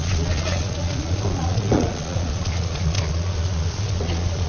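Diced vegetables sizzling steadily on a hot teppanyaki steel griddle, over a steady low hum.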